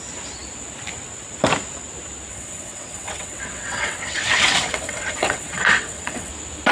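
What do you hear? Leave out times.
A hand blade chopping at a split bamboo pole to knock out the nodes, each stroke a sharp woody crack.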